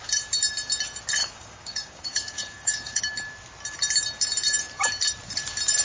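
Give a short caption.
A beagle baying while running a rabbit's scent.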